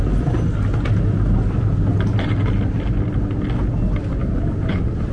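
Airport lounge ambience: a steady low rumble with a few faint clicks and knocks.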